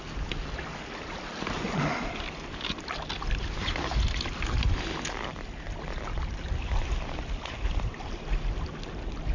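Water sloshing around a landing net and the wader's legs, with scattered small clicks and splashes as a sea trout is handled in the net, over a gusty low rumble of wind on the microphone.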